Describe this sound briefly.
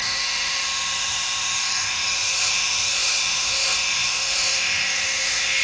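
Small cordless electric pet hair trimmer buzzing steadily while trimming the fur between a cat's paw pads, its pitch dipping briefly now and then.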